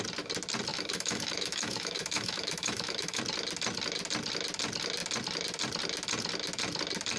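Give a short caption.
Singer 29K-71 sewing machine stitching at a steady speed.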